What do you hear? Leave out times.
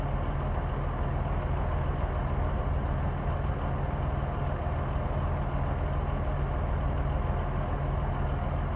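Motor-vehicle engines running, a continuous, even engine hum like mixed road traffic, with no breaks or sudden events.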